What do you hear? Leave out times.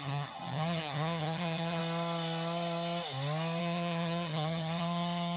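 Two-stroke chainsaw cutting into a tree trunk during felling.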